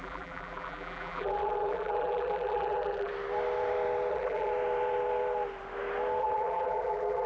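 Steam locomotive J1211's chime whistle sounding three long blasts of a steady multi-note chord, the last still sounding at the end.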